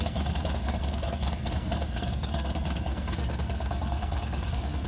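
V-twin engines of Harley-Davidson bagger motorcycles running with a loud, steady low rumble.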